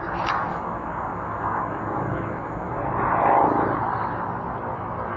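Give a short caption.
Steady hum of distant road traffic.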